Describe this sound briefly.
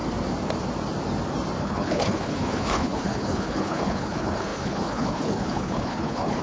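Steady low outdoor background rumble.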